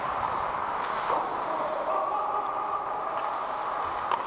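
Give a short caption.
Ice hockey play heard from up close on the ice: a steady scraping noise of skate blades on ice, broken by scattered sharp clacks of sticks and puck, with players' voices in the background.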